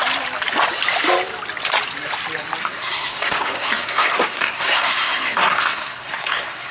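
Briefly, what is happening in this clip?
Water trickling and lots of small, irregular splashes from a net crowded with live fish thrashing in shallow water as they are scooped out by hand. Faint voices in the background.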